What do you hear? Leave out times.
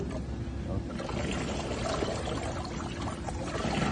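Water sloshing and trickling in a shallow plastic tub as a pig standing in it is bathed.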